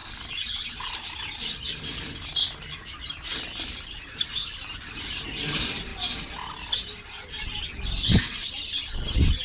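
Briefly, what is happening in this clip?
White Java sparrows chirping.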